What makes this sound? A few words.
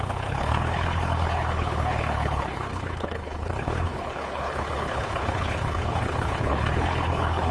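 tractor engine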